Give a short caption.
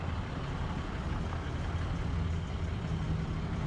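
Ram 5500 work truck's Cummins turbo-diesel engine idling steadily, a deep, even low rumble.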